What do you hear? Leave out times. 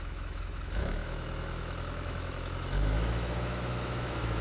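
New Holland L85 tractor's diesel engine idling.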